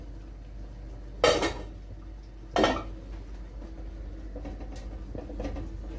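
Kitchenware being handled: two loud clatters about a second and a half apart, then quieter handling noises and a short click near the end.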